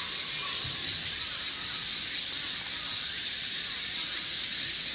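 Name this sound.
cicada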